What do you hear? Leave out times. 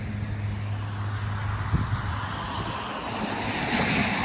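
Road traffic going by: vehicle engines humming and dropping in pitch as they pass.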